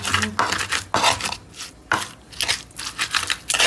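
Stone pestle (ulekan) pounding and grinding chillies, shallots and tomato in an earthenware mortar (cobek) for sambal: sharp knocks of stone on clay roughly every half second, with wet scraping between them.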